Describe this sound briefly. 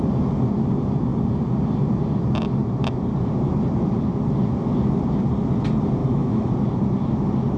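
Steady cabin noise of an Airbus A310 airliner in flight, a low, even rumble of engines and airflow heard from a window seat, with a few faint clicks scattered through it.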